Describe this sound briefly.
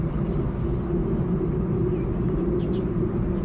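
Steady low rush of flowing river water with insects chirping over it in short high calls.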